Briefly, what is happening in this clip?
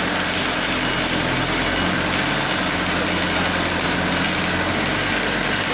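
GZK4240 double-column automatic bandsaw running with its blade in the cut through a bundle of square metal bars: a steady machine hum under an even hiss of cutting.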